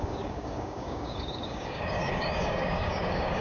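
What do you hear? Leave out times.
Birds chirping over a quiet countryside background.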